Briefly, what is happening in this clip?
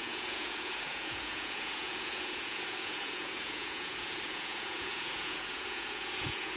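Hot air rework station blowing a steady rush of hot air from its nozzle onto the underside of a circuit board, reflowing solder paste to seat a new through-hole HDMI port.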